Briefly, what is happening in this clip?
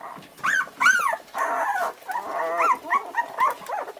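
Litter of four-week-old Parson Russell Terrier puppies squealing as they play, short high-pitched calls rising and falling one after another.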